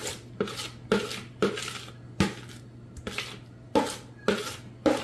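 A spatula scraping the inside of a plastic mixing bowl in short, quick strokes, about two a second, clearing out a thick, cheesy potato mixture.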